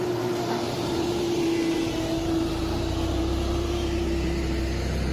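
Dynapac single-drum road roller's diesel engine running close by, with a steady whine that stops about four and a half seconds in. A deep, steady rumble comes in about one and a half seconds in.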